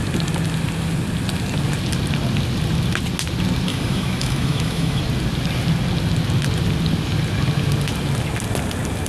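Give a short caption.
Wood fire burning under a hot stone slab of grilling fish: a steady hiss and low rush, with scattered sharp crackling pops.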